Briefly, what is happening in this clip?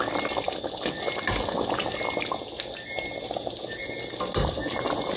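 Curry goat being stirred in its thick gravy with a slotted wooden spoon: faint wet, liquid sounds with many small clicks and pops.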